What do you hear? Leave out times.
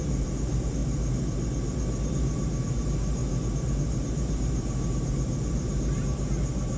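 Sightseeing helicopter running steadily: an even drone with a steady high-pitched whine over it.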